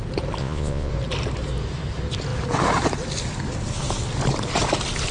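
Water splashing and sloshing as a hooked perch thrashes at the surface while it is drawn to the landing net, with sharper splashes near the end. A steady low rumble runs underneath.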